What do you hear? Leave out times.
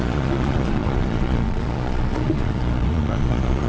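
Semi-truck engine and road noise heard from inside the cab while driving: a steady, loud low rumble.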